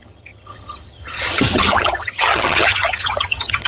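Water splashing and dripping beside a kayak, in two bouts starting about a second in.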